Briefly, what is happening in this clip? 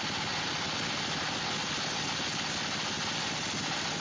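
Band sawmill running steadily, its blade cutting a weru (Albizia procera) log into slabs, with a high hiss that comes and goes as the blade enters and leaves the wood.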